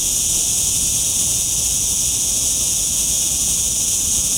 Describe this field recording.
Cicada chorus captured in the Summer of 2018 in Alqueva.